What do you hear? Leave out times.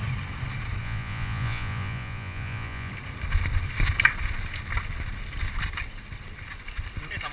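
Wind rumbling on a mountain-bike camera's microphone as the bike rolls fast over a dirt trail, with tyre noise and the bike rattling, plus a few sharp knocks over bumps.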